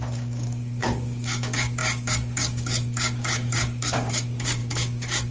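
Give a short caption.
Hand wire brush scrubbing the threads of a steel stud clamped in a vise, knocking off dried, powdery anti-seize.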